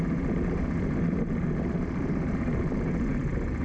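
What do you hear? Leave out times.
Motorcycle engine running steadily on a slow ride, with a constant low hum of engine and road noise and no sharp events.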